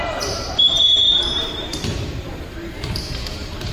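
A referee's whistle blown once for about a second, followed by a couple of dull thuds of a volleyball being bounced on the hardwood gym floor before the serve.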